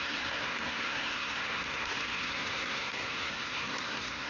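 HO-scale Walthers Trainline Santa Fe diesel locomotive pulling its freight cars around a plastic track oval: a steady whirring hiss of the small motor and wheels on the rails, with faint scattered clicks.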